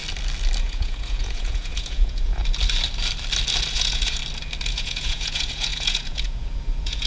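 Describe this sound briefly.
Plastic snack bags crinkling as they are handled, in several irregular spells, over a steady low hum.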